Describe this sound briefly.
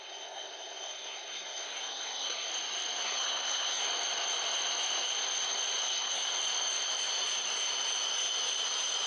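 An H5 series shinkansen train pulling into the station, slowing as it comes alongside the platform.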